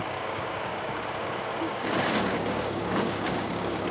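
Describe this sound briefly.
Ford 8N tractor's four-cylinder flathead engine running steadily.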